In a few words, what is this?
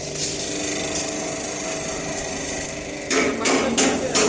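hammer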